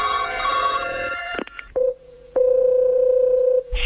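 A telephone ringing for about a second and a half, then a few clicks, a short beep and a longer steady telephone line tone of the same pitch, as a call is placed.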